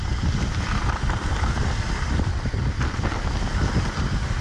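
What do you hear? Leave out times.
Wind buffeting the microphone over a mountain bike's tyres running on a rough trail at speed: a continuous rumble with dense clatter.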